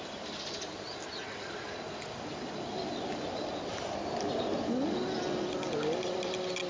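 Domestic cat's low, drawn-out yowl in a territorial standoff with another cat. It starts about four and a half seconds in, rises, holds one low pitch, then wavers and begins to fall near the end.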